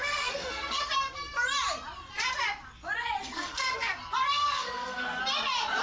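A group of women and girls laughing, shrieking and calling out excitedly, their high voices overlapping.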